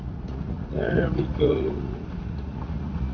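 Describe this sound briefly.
BMW 640i Cabriolet moving slowly with its folding soft top closing on the move.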